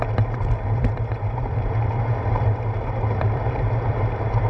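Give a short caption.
Steady rumble and rush of wind and tyre noise from a bicycle rolling along wet pavement, picked up by a handlebar-mounted action camera, with a few short knocks from bumps in the path.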